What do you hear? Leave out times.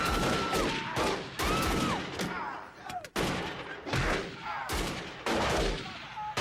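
Movie gunfight: repeated gunshots and two long bursts of automatic fire.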